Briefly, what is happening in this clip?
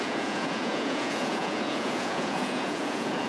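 A BNSF intermodal freight train's cars rolling steadily past, wheels clattering over the rails in a continuous loud rumble with no horn or braking.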